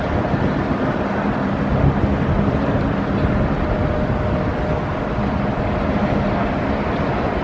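Inland cargo ship's diesel engine running as the vessel passes close by: a steady low drone with a faint hum.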